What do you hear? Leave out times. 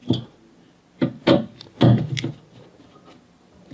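Hex driver turning in the socket-head bolts of an aluminium focuser bracket as they are tightened down: irregular metallic clicks, ticks and small knocks from the tool seating and turning and from handling the bracket.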